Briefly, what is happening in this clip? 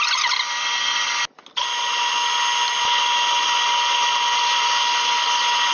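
ATrump mill's end mill cutting an aluminium block.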